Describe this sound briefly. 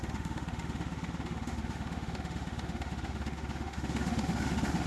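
McCormick International AW6 tractor's four-cylinder kerosene-burning engine idling steadily.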